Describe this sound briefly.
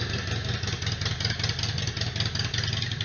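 Harley-Davidson Iron 1200's air-cooled 1200 cc V-twin engine running steadily under way, mixed with heavy wind noise on the camera microphone.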